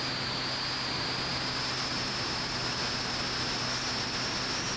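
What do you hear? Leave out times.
Onboard sound of an EasyStar II RC foam plane in flight: the high whine of its electric motor, drifting up and down in pitch with throttle, over a steady rush of wind noise on the microphone.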